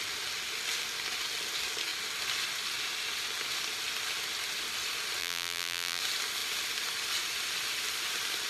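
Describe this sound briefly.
Bite-size pieces of rib eye sizzling steadily in a hot skillet, with a few sharp clicks of metal tongs against the pan as the meat is turned.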